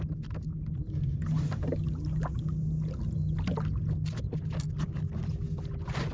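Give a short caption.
A small boat at anchor on choppy water: a steady low rumble with frequent small knocks and slaps against the hull.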